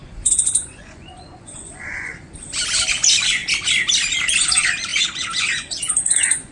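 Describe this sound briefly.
Common mynas calling: a mix of short whistled notes and harsh, scratchy chatter.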